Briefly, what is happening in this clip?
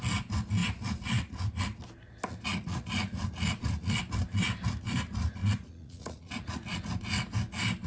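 A coin scratching the coating off a paper scratch-off lottery ticket on a wooden tabletop: quick back-and-forth scraping strokes in runs, with three short pauses between rows.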